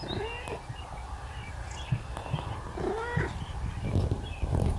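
Domestic tabby cat meowing twice, about three seconds apart, each call rising and falling in pitch. Close knocks and bumps follow near the end.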